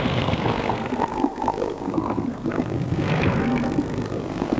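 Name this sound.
underwater bubbles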